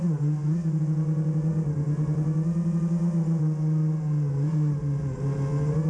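5-inch FPV quadcopter on a TBS Source One frame: its four motors and propellers buzz as heard from the onboard camera. The pitch drops briefly just after the start and again about five seconds in, then climbs back as the throttle is eased and reapplied.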